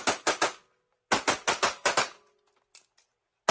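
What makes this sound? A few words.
gunfire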